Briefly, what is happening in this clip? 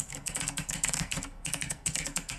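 Computer keyboard typing a command in a quick run of keystrokes.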